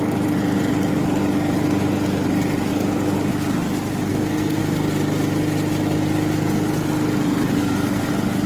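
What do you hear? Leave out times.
Walk-behind gasoline lawn mower running steadily at full throttle while cutting grass.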